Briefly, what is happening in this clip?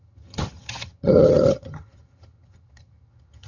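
A cardboard trading-card hobby box being opened and its foil packs handled.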